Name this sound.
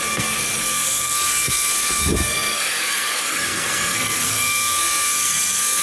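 vacuum cleaner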